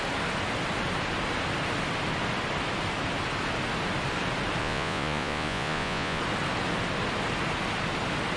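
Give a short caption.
Steady rushing roar of a large waterfall, water pouring over tiers of rock.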